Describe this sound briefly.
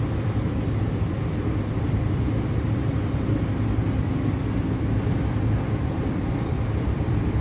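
Steady rumble and hum inside an EG2Tv Ivolga electric train.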